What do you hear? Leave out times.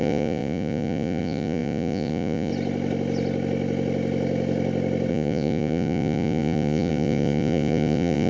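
Mitsubishi Lancer Evolution X's turbocharged 2.0-litre inline-four idling steadily through a Greddy Ti-C titanium turboback exhaust with muffler, heard close at the tailpipe.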